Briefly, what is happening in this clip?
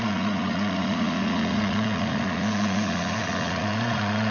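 Red International Harvester tractor's engine pulling a weight-transfer sled under heavy load, running at a steady engine speed.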